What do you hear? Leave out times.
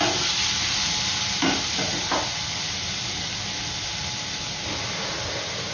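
Spiced potato cubes sizzling steadily as they fry in a non-stick frying pan, with a spatula stirring and scraping them and now and then tapping the pan. The spices are being fried down with the potatoes.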